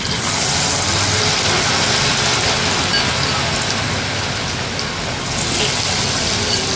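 Potato strips hitting hot oil in a kadhai. The oil sets off at once into steady deep-frying sizzle and bubbling.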